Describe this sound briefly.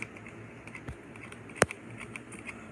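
Typing on a computer keyboard: a run of light key clicks.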